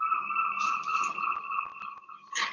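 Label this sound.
tone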